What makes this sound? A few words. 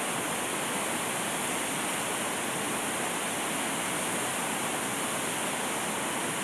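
waterfall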